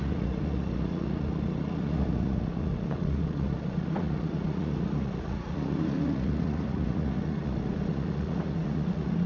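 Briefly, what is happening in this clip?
An engine idling steadily close by. Faint engine notes rise and fall in the background.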